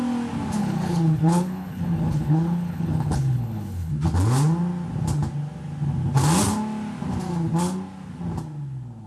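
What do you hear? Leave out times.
Infiniti G37 sedan's 3.7-litre V6, fitted with an aftermarket cold air intake, blipped repeatedly from idle.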